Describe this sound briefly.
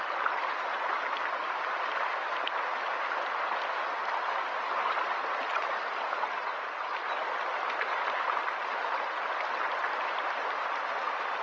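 Shallow rocky stream running over stones and small riffles: a steady splashing rush of water.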